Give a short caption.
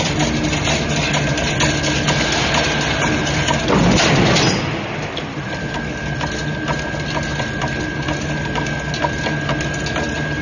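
Automatic chain link fence weaving machine running on its own, a steady motor hum and a steady high whine under fast, even mechanical clatter.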